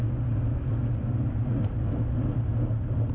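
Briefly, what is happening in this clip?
Steady wind rush on the microphone and tyre roar from road bicycles riding at speed in a tight race pack, a constant low rumble.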